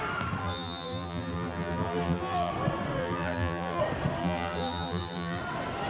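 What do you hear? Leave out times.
Basketball dribbled on a hardwood gym floor amid steady chatter and shouting from players and spectators, echoing in a large hall. About six brief high-pitched chirps cut through at intervals.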